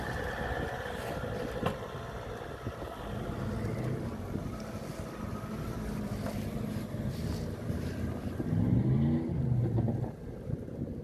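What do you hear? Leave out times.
Nissan Navara D40 pickup's engine running under load as the truck crawls over a rough, leaf-covered off-road track, its pitch rising and falling with the throttle.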